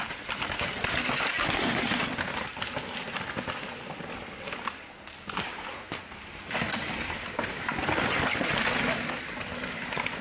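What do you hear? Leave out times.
Downhill mountain bikes riding over a rocky dirt trail: tyre noise on dirt and rock with rattling clicks.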